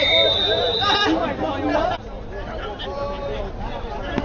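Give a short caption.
Several people's voices overlapping in casual chatter and calls.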